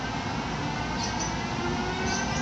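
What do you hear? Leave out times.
Electric train locomotives' traction drives whining. First an E.464 moving off with its regional train, a whine of several tones that fades. After a sudden cut, an E.402B with Intercity coaches accelerating past close by, a chorus of whine tones rising in pitch.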